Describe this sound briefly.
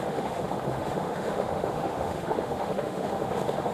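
A pot of sambar boiling on the stove, a steady bubbling.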